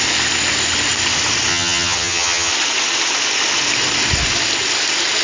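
Rock bubbler fountain in a pond splashing steadily, water spilling back onto the surface. A low hum stops about two seconds in, and there is one brief low thump about four and a half seconds in.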